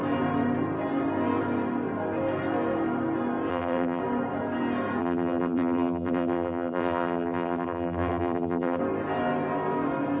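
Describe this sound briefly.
Large church bells swinging and ringing a continuous peal, with strikes coming close together and overlapping over a sustained wash of ringing tones. This is the devotional ringing for the Hour of Mercy.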